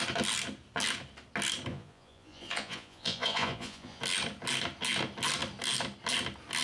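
Hand ratchet wrench clicking in quick repeated short strokes, about three a second, as a bolt is tightened, with a pause of about a second partway through.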